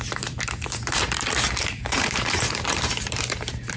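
Clear plastic bag crinkling and crackling in the hands as it is worked open and a cable is pulled out of it, a quick irregular run of crackles.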